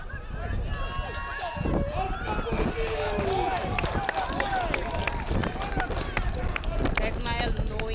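Several voices shouting and calling over one another on a rugby field, with sharp clicks scattered through.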